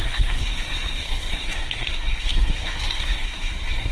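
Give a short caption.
Wind rumbling on a chest-mounted camera's microphone and mountain-bike tyres rattling over a gravel track. This cuts off suddenly to quieter rolling. Later the rear freewheel hub ticks rapidly in two runs while the bike coasts.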